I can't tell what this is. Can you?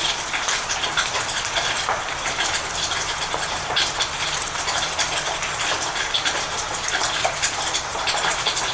Soundscapes > Urban
Rain Outside of Window and Gutter
Rain recorded just outside of window, with both heavy and drizzling rain. Also starts with rain pouring from gutter.